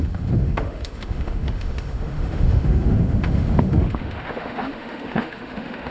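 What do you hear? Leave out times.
Mountain bike riding a dirt single track, heard from a helmet camera.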